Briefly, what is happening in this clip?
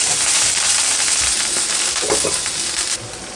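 Pieces of food sizzling loudly in a hot oiled frying pan on a gas stove as they are turned with a spatula.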